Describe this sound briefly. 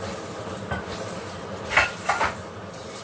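Utensils and dishes clinking and clattering now and then over a steady hiss.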